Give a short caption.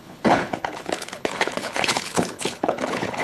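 Cellophane and plastic pack wrapping crinkling and crackling in irregular spurts as a sealed box of football trading cards is opened by hand and its packs unwrapped.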